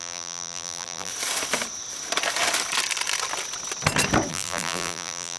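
Steady high-pitched insect drone, with crackly handling noise during a fishing cast and one sharp knock about four seconds in.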